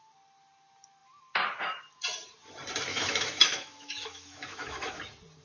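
A spoon stirring spices and softened onion in a stainless-steel pressure cooker pot, scraping and clinking irregularly against the pot as the spices fry. It starts about one and a half seconds in, after a quiet moment, and is loudest about halfway through.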